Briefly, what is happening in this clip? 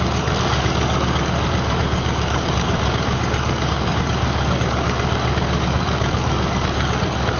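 Mitsubishi A6M5 Zero Model 52 fighter's Nakajima Sakae 14-cylinder twin-row radial engine running steadily at idle on the ground, propeller turning.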